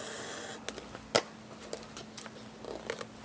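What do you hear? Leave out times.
An X-Acto knife lightly slitting an air bubble in wallpaper collaged into a spiral sketchbook.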